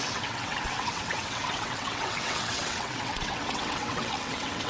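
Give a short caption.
Water trickling steadily, with small scattered clicks.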